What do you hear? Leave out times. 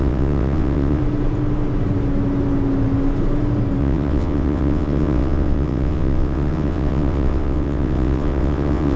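Semi truck's diesel engine running as the truck is driven slowly, heard from inside the cab: a steady low drone.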